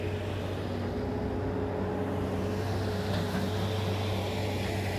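An engine running steadily, a low even drone with a faint steady whine above it.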